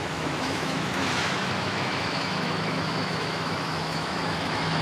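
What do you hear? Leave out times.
Street traffic noise.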